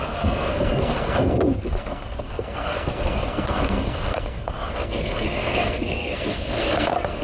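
Steady wind and water noise around a small open skiff, with a few knocks and thumps of a cooler and gear being handled in the boat, the loudest about one and a half seconds in.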